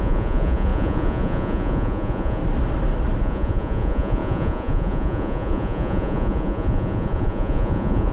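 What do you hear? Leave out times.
A car driving along a highway: a steady low rumble of engine and tyres on the road.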